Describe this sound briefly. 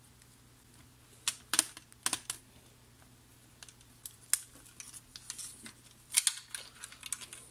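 Sporadic light clicks and taps of a screwdriver and fingers working a cassette tape transport free of its plastic chassis.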